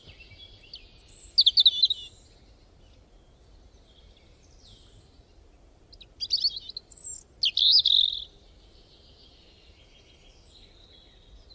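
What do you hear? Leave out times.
Birds chirping and trilling now and then.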